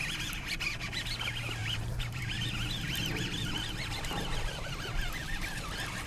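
Many birds chirping and chattering without a break, their high calls overlapping.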